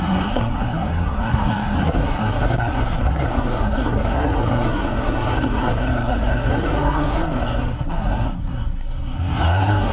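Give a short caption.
Demolition derby vans' engines revving hard over a constant loud rumble of running engines.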